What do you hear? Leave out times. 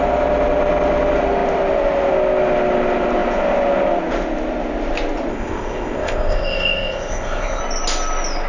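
Inside a moving Heuliez GX327 city bus: the engine and driveline drone rises and falls with the bus's speed.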